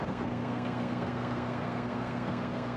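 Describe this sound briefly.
Jet boat running at speed on a river: a steady engine drone over rushing water and wind.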